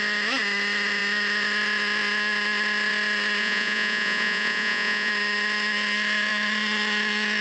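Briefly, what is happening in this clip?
Traxxas 3.3 two-stroke nitro engine idling steadily during its break-in, at an idle that is kind of high.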